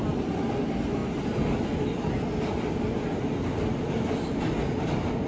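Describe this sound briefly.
New York City Subway F train car running on the rails: a steady, loud rumble and rattle of wheels on track, with a few faint clicks.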